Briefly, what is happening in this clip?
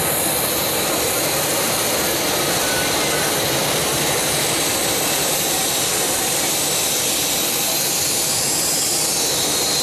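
Steady loud hiss of steam escaping from a 1922 Vulcan 2-4-0 tank steam locomotive, venting low at the front by its cylinders.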